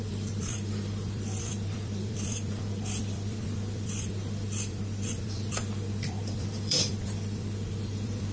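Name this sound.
scissors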